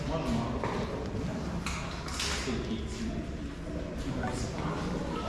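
Indistinct voices of other visitors talking in a stone-walled hall, with a few footsteps and knocks among them.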